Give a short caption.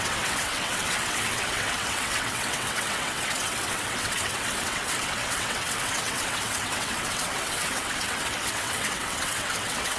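Steady rain falling on a road, an even hiss with scattered drop ticks.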